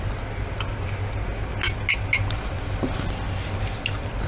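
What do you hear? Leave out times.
Metal spoon clinking against a small glass bowl: a few light clinks.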